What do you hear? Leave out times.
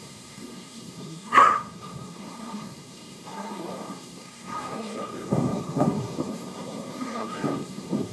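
A dog barking, anxious during a thunderstorm.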